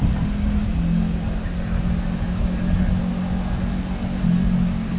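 Motor vehicle engine running steadily with a low hum, and one sharp click near the end.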